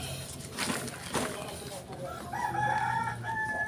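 A rooster crows once, one long call through the second half. Before it come a few knocks and soil rustles as a plastic nursery pot is struck and pulled off a dense root ball.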